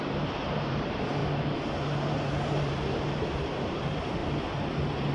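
Double-decker passenger coaches rolling past along a platform as the train pulls in, a steady running noise with a low hum that drops out briefly a few times.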